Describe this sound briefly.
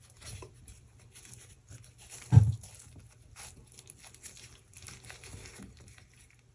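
Gloved hand rustling and scraping around an old toilet closet flange and drain pipe in faint scattered touches.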